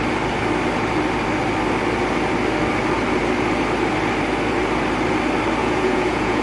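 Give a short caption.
Crawler-mounted hydraulic auger drilling rig running steadily as its auger bores down into soil, an even machine noise with no breaks or changes.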